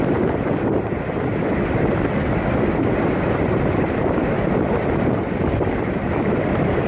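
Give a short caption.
Steady rushing noise of wind blowing over the microphone, unbroken.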